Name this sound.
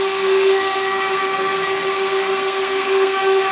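orbital sander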